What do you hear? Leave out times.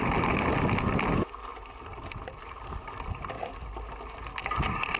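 Mountain bike riding noise on a rocky downhill trail, picked up by a camera carried on the bike or rider: a steady rush with constant rattling and knocking as the tyres and frame go over stones.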